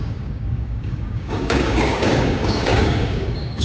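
Squash rally: the ball is struck by rackets and hits the court walls, a quick series of sharp thuds starting about one and a half seconds in, echoing in the court.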